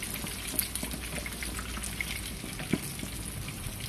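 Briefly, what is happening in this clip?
Rolled pork frying in hot oil: a steady sizzle with scattered crackles and pops.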